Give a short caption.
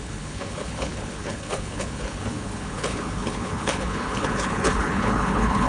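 Soft, irregular taps of a sparsely bristled fan brush dabbing white oil paint onto a canvas.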